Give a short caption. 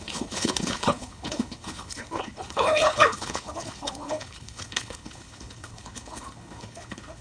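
A flock of chickens pecking feed from a woven basket, beaks tapping rapidly and unevenly.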